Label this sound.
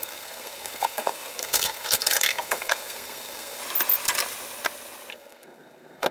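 chopsticks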